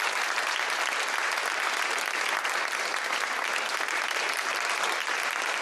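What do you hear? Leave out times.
Audience applauding steadily, many hands clapping in a dense, unbroken patter.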